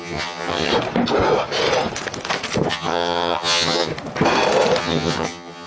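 Close-miked eating sounds: mouth chewing and smacking, and a cooked goat head's meat and bone being torn apart by hand, in irregular clicks and crackles.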